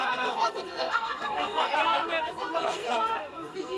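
Several voices talking over one another: chatter from the people around.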